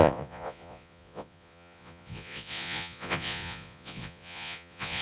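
Hand rubbing and smoothing a diamond-painting canvas covered with a plastic protective film, a scratchy brushing rustle that comes in patches with a short pause, ending in a louder, sharper rustle.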